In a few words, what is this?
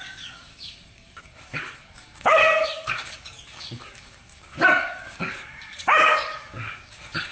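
dog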